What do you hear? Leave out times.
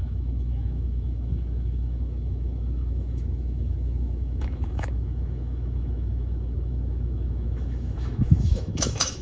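Hunter Granville 52-inch ceiling fan running on medium speed, a steady low hum.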